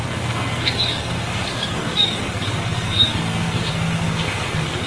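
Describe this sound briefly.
Birds calling.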